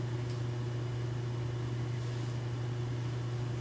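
Steady low hum with an even background hiss, unchanging throughout, and one faint click about half a second in.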